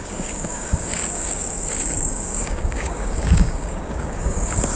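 An insect singing in the grass: a steady high-pitched buzz that breaks off about halfway and starts again near the end, over faint low rumble and a few small ticks.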